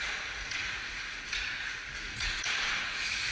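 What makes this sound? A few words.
ice skates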